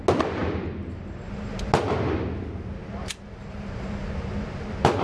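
Handgun shots echoing in an indoor firing range: four sharp reports about a second and a half apart, each with a ringing tail, the third one fainter, over a steady low hum.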